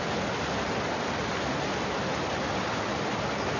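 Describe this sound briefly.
Water pouring over a concrete weir into a foaming pool below: a steady, even rush of falling, churning water.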